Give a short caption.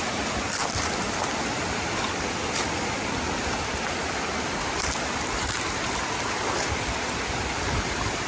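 Steady rush of flowing river water, with scattered crackles and snaps of footsteps on dry leaves and twigs.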